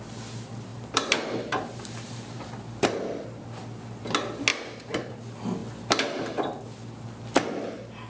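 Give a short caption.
A chiropractor's hands pressing and rubbing on a patient's back over her shirt as she lies face down on the adjusting table.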